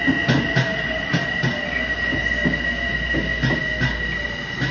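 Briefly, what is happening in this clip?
Metro-North electric commuter trains on the move.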